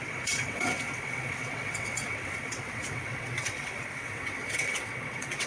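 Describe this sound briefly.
Metal kitchen utensils clinking against an aluminium pressure cooker pot.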